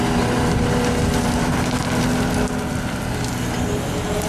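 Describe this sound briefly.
Volvo EC380E L crawler excavator's diesel engine and hydraulics running steadily under load with a constant droning tone while it digs and swings a bucket of sand.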